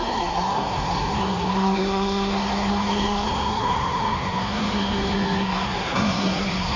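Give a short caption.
Porsche 911 GT3 Cup race car's flat-six engine at racing speed, heard inside the cockpit.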